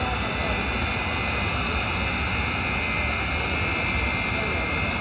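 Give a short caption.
Jet turbine of the Aftershock jet-powered drag vehicle running steadily at the starting line: a constant high whine over a steady rush of exhaust noise, with crowd chatter underneath.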